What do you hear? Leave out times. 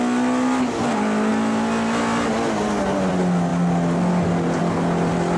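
MG ZR race car's engine heard loud from inside the cabin at racing speed, with road and wind noise.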